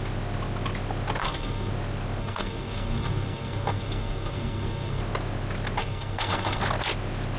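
A few soft, scattered clicks and crackles as hands spread spinach filling over pizza dough on baking paper, with a short cluster about six and a half seconds in, over a steady low hum.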